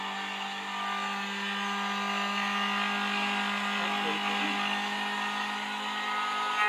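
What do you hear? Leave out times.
A few light clicks as the lid goes onto a Philips countertop blender jug.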